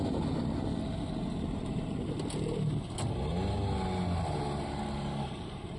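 Yamaha outboard motor running and being throttled while the canoe is backed in reverse; its pitch rises and falls in the middle, then drops back and quietens a little near the end.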